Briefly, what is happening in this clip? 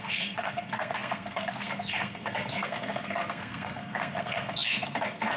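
Wire balloon whisk beating thick, wet yogurt in a bowl: a rapid, uneven run of clicks and slaps as the wires strike the bowl and churn the yogurt.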